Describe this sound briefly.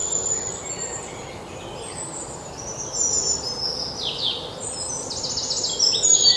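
Small birds chirping and calling.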